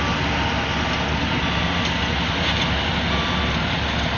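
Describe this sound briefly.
Caterpillar motor grader's diesel engine running steadily.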